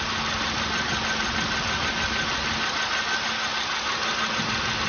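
2003 Chevrolet Corsa 1.8 four-cylinder engine idling steadily while misfiring on cylinder 1, whose fuel injector gets no pulse.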